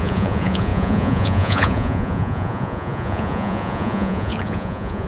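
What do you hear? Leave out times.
Shallow water sloshing and lapping as a gutted snapper is swished back and forth in it to rinse it, over a steady low rumble.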